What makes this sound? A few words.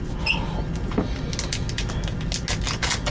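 hand taps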